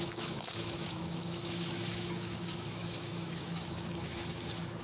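A dachshund puppy's mouth and nose crackling a dry leaf and rustling the grass, with a sharp crackle under a second in. A steady low hum runs underneath.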